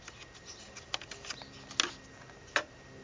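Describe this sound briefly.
Irregular small clicks, taps and rattles of hard plastic and metal parts handled by hand: the climate control panel of a 2001 Honda Civic being worked on.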